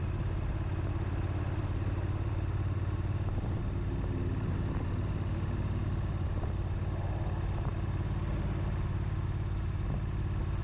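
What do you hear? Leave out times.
Triumph Street Twin's 900 cc parallel-twin engine and exhaust under way.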